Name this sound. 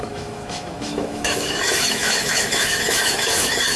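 stirring pot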